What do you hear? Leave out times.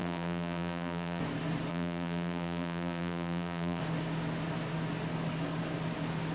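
Steady mechanical hum with a constant low tone and even hiss, like a fan or small motor running.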